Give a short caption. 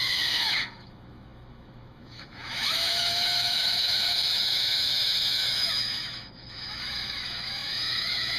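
Black & Decker Gyro 4-volt cordless screwdriver's motor whining as it drives screws into a board. It runs in three bursts.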